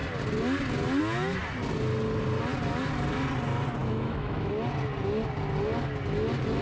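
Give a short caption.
Snowmobile two-stroke engine running under way on a trail ride.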